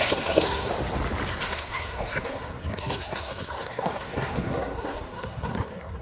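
Several dogs splashing as they wade and run through shallow water, a steady churning wash of water.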